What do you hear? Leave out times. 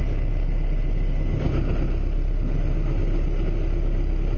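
A boat's engine running steadily, a constant low rumble.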